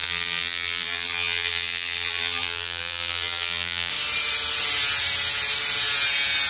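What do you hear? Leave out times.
Angle grinder with an abrasive disc grinding down a weld on stainless steel tube, its motor pitch dipping slightly as the disc bears on the metal.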